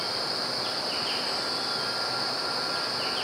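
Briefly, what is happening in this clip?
Forest insects droning steadily at a high pitch.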